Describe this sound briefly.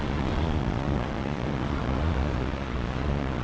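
Wind buffeting the microphone with a heavy low rumble, over the steady wash of surf on a sandy beach.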